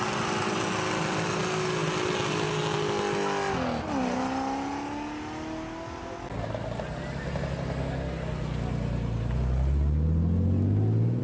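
BMW E30 saloon engine revving hard as it launches with the rear tyres spinning, over a loud hiss of tyre noise. About three and a half seconds in there is an upshift and the revs climb again. Later a BMW E46 coupe accelerates away, its engine note rising steadily until it drops off near the end.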